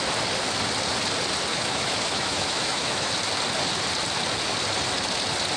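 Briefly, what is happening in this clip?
Heavy rain pouring steadily onto corrugated sheet roofs and trees, a loud, even hiss with no let-up.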